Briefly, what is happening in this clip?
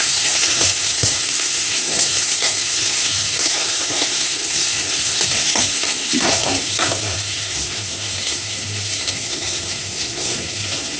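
Sliced onions hitting hot oil in a kadai.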